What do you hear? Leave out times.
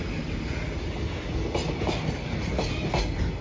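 Container freight train hauled by a JR Freight EF210 electric locomotive rolling slowly past.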